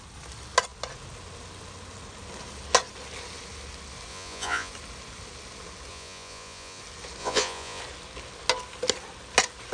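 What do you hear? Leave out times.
Metal spoon stirring food sautéing in a stainless steel pot: frequent clinks and scrapes of the spoon against the pot over a steady sizzle of frying.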